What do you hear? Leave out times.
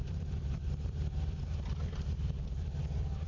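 Classic Volkswagen Beetle's air-cooled flat-four engine running as the car drives a dirt forest track, heard from inside the cabin: a steady, loud low drone whose pitch drifts slowly up and down with engine speed.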